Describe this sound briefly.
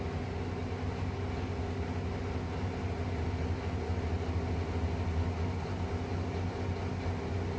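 Diesel engine of a Limited Pro Stock pulling tractor idling steadily with a low, even rumble.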